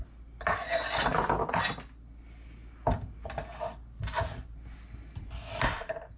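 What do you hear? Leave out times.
Chef's knife slicing raw carrots into rounds on a wooden cutting board.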